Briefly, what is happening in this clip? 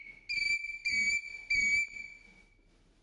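Common hill myna giving loud whistled calls.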